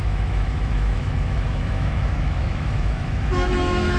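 Vehicle horn blowing once for about a second, starting about three and a half seconds in, over a steady low vehicle rumble.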